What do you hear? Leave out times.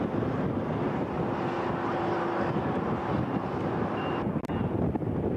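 Steady wind rumble on the camcorder microphone, a dense roar.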